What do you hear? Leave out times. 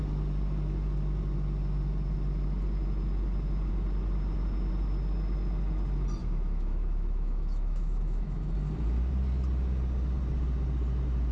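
1987 Toyota Land Cruiser BJ73's 13B-T four-cylinder turbodiesel running under way. Its note steps up and down several times as the revs change.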